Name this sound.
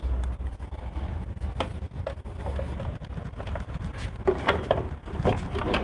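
headlight assembly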